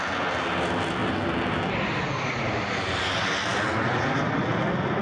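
Loud, steady jet roar of Blue Angels F/A-18 Super Hornets passing overhead, with a slow sweeping whoosh running through it.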